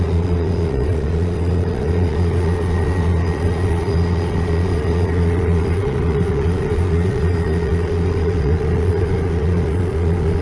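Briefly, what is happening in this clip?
Helicopter cabin noise heard from inside: the steady, loud drone of the rotor and turbine engine with a strong low hum.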